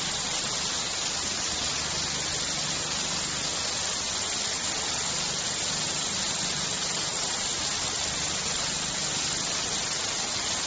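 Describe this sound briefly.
A steady, loud hiss like static or rushing air, even throughout, with a faint low hum beneath it.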